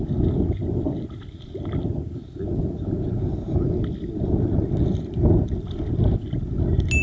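Wind buffeting the microphone, with water sloshing against a small boat. About six and a half seconds in, a click followed by a short, steady high beep.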